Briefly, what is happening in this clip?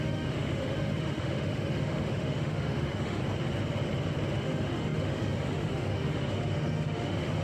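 A 2014 Case CX31B mini excavator's 28.4 HP Yanmar diesel runs steadily while the boom and bucket are worked.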